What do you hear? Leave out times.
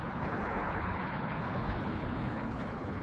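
Lorries and cars passing close by on a dual carriageway.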